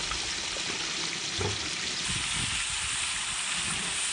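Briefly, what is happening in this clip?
Hot oil sizzling steadily in a large pot as a whole marinated goat fries in it with whole spices and sliced green chillies. The sizzle starts suddenly as the meat goes into the oil.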